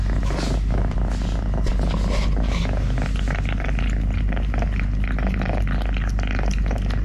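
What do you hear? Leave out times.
Kitten purring steadily close to the microphone, with scattered light clicks and crackles.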